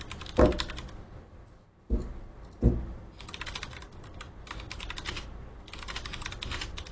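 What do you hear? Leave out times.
Typing on a computer keyboard: rapid clicking of keys.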